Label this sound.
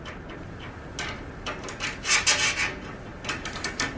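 screws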